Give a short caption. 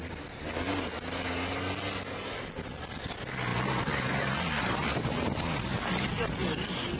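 Rally-raid van's engine running hard under load as it races over a dirt track, the pitch climbing as it accelerates.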